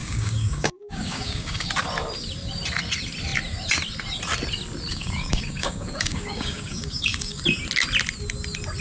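Small birds chirping throughout, with a few sharp taps and clicks as a boiled egg's shell is cracked with a spoon and peeled by hand.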